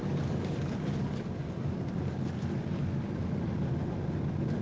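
Steady low rumble of a vehicle in motion, with a few faint light ticks.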